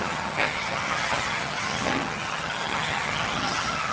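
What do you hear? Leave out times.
Electric 2WD RC buggies with 17.5-turn brushless motors racing on an indoor dirt track, a steady hiss of motors and tyres.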